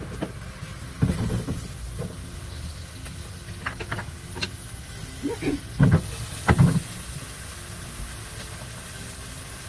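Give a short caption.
Butter and oil sizzling in a hot nonstick frying pan, with scattered clinks of utensils against the pan.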